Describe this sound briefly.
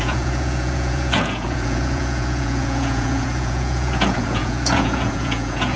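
Caterpillar E120B tracked excavator's diesel engine running steadily, with a few short knocks as the bucket is worked.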